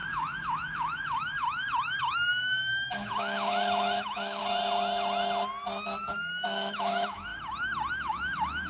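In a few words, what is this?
fire engine siren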